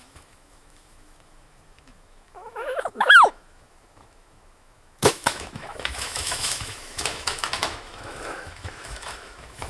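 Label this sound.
bow shot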